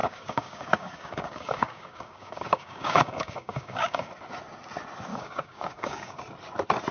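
Cardboard trading-card box and card packs being handled and opened by hand: an irregular string of rustles, scrapes and clicks, with a few louder ones.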